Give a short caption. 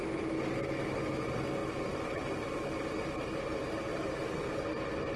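Metal lathe running at a steady speed, its motor and spinning chuck giving an even hum.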